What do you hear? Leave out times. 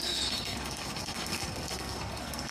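Belt grinder running steadily as the steel cleaver blade is ground against the sanding belt, a machine hum with several steady tones.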